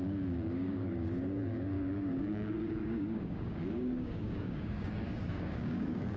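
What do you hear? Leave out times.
Onboard sound of a 250cc four-stroke motocross bike racing flat out.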